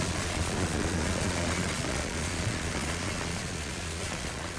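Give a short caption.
Loaded covered hopper cars of a freight train rolling past, steel wheels clicking over rail joints over a continuous rumble.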